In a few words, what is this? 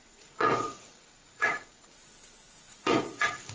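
basting brush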